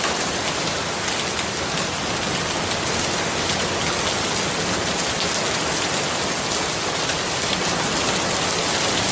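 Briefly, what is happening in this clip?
Steady rain falling on puddles and leaves: a dense, even hiss with individual drops splashing through it.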